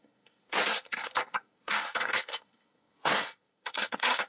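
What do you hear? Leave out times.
Cooked crab leg shells being cracked and snapped apart by hand close to the microphone: a string of sharp cracks in irregular clusters.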